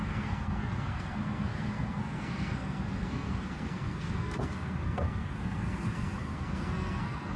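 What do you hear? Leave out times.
Nissan Leaf tailgate being opened.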